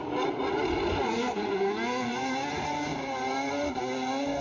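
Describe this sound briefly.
Mazda RX-7 FD3S drift car's rotary engine revving hard, its pitch swinging up and down as the tyres spin and screech.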